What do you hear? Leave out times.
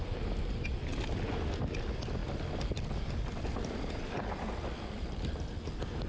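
Wind rushing over the camera microphone and a mountain bike's tyres rolling over a dirt trail at speed, with frequent clicks and knocks as the bike rattles over bumps.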